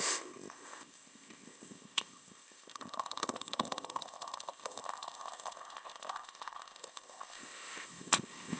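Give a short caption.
Irregular rustling and crinkling of a plastic bag being cut open and raw chicken breast being laid into a frying pan on a butane camp stove, with several sharp clicks and knocks.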